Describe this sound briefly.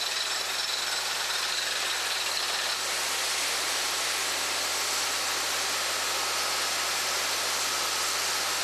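Truck-mounted well-drilling rig drilling a geothermal borehole: steady loud machine noise of the running rig and air drilling, with cuttings and spray blowing out at the wellhead.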